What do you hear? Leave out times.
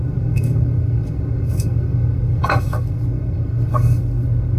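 Wooden chopsticks clicking and scraping against a ceramic plate while onion rings are turned in breadcrumbs: a handful of scattered light clicks.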